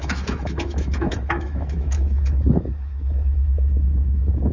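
Low steady rumble of a pickup truck, heard from its open bed, with a quick run of sharp clicks and rattles over the first two and a half seconds and one more click near the end.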